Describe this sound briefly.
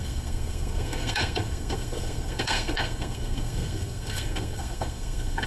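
Screwdriver and screws clicking against the metal expansion-slot bracket of a PC case while a graphics card is screwed in place: a few sharp, scattered metallic clicks and ticks.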